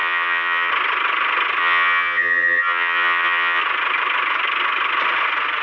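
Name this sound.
mini tractor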